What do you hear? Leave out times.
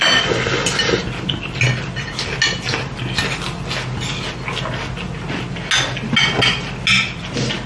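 Knives and forks clinking and scraping on dinner plates as people eat, in scattered sharp clinks.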